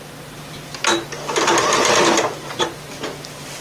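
Sewing machine with a walking foot stitching through the layers of a quilt in one short run of about a second, with a few clicks before and after it, over a faint steady hum.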